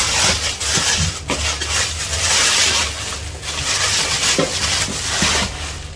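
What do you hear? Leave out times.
Thin plastic bag rustling and crinkling as a cast iron pot is pulled out of it, with scattered sharp crackles.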